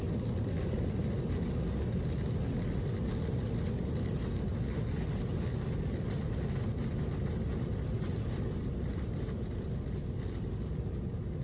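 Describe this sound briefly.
Airbus A319 cabin noise on landing: steady jet engine and airflow noise with a faint steady hum.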